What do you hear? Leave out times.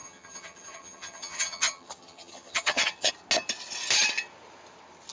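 Steel clutch parts (pressure plates, clutch disc and flywheel) clinking and clattering against each other and the pavement as they are handled, in irregular bursts of sharp metallic clicks.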